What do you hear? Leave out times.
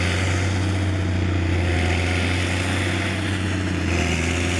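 CAT Challenger MT755B rubber-tracked tractor's diesel engine running steadily under load as it pulls a cultivator through the soil.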